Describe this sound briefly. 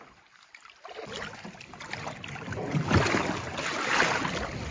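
Water splashing and sloshing around a canoe being waded up a shallow, rocky stream.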